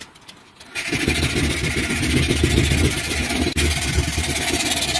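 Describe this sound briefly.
Hand file rasping over a steel knife blade ground from a large bearing, clamped in a vise, in repeated back-and-forth strokes.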